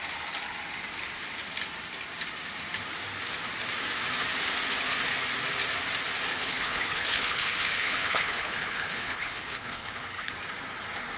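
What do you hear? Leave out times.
Post-war Lionel O gauge locomotive with a Pullmor motor running on three-rail track at low track voltage, around 7 volts from a Variac: motor hum with wheels clicking over the rails.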